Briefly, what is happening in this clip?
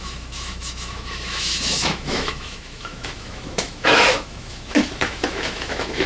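Rustling, scraping and scattered clicks of hands handling things on a workbench, with several sharp knocks and taps.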